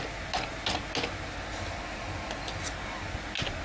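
Computer keyboard keystrokes typed one at a time: four crisp clicks in the first second or so, a few fainter ones after that, and one more clear click near the end.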